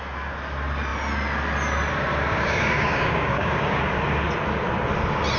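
A few short, high, falling gull cries over a steady urban traffic hum that swells to a peak about halfway through and eases off.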